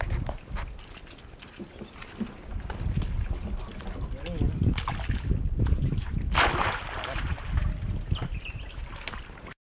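Water sloshing and splashing as aloe vera leaves are swirled by hand in a stainless-steel washing tank, under a low rumble and scattered clicks, with one louder burst of noise about six and a half seconds in.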